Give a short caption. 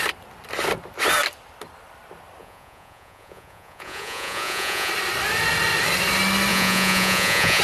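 Cordless drill boring and hollowing out a PVC cap. It starts with a few short bursts.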